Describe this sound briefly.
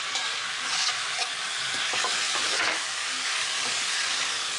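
Garlic and onion sizzling in hot oil in a stainless steel pot while a spatula stirs them.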